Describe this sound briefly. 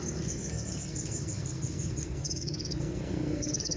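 Caged male sunbird (kolibri ninja) singing.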